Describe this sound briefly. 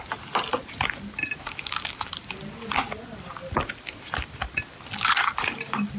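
Pink slime being kneaded and pressed with the fingers, giving irregular sharp wet clicks and pops.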